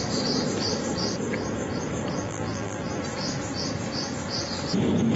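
High-pitched chirping repeated about four times a second, stopping about four and a half seconds in, from a small unseen animal. A louder burst of low rumbling noise follows.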